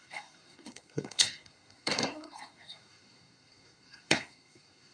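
A few short metallic clicks and scrapes, sparse and well apart, from fingers working the ring pull on the lid of a small can of tuna.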